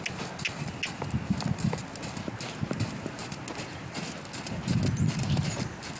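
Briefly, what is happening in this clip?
Appaloosa mare's hooves thudding in the sand at a choppy, tired trot.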